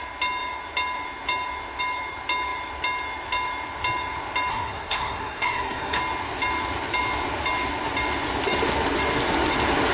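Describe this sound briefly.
A level-crossing warning bell rings with rapid, even strokes while a steam locomotive and its train approach. The train passes close by.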